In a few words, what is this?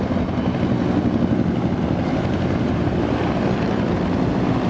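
helicopter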